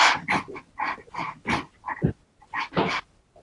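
Pen scratching on watercolour paper in short, quick strokes, faint and irregular, a few strokes a second with brief gaps.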